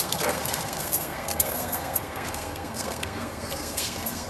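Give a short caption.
Two dogs playing, with short scuffling clicks.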